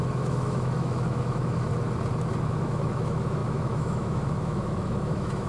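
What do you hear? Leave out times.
International Harvester tractor engine running steadily under way, heard from inside the cab.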